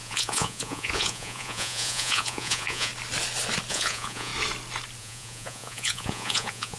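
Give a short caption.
Close-miked eating: a person biting and chewing an egg salad sandwich on wheat bread and french fries, with irregular crisp crunches and clicks.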